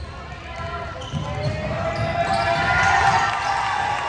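A basketball being dribbled on a hardwood gym floor, a run of repeated low thumps, under voices calling out that grow louder about two seconds in.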